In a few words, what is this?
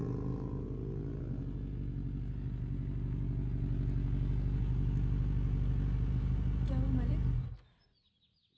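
motorcycle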